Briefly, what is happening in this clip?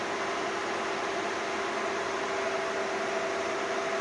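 Bullard Cutmaster 42 vertical turret lathe running steadily: a constant machine whir with two steady humming tones and no change in speed.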